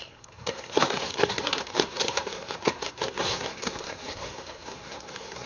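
Paper charcoal bag crinkling and rustling as a hand digs lumps of charcoal out of it, with small clicks and clinks of the lumps. It is busiest in the first few seconds, then dies down.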